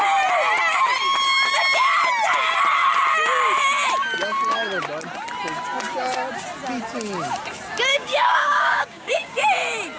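Young girls' voices shouting a cheer together, with long held calls at first, then a mix of overlapping children's and adults' shouts and chatter, with another loud burst of shouting near the end.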